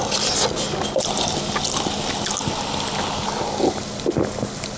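Cola poured from a bottle into a paper cup and drunk: a soft fizzing pour, then a couple of loud gulps a little after four seconds in.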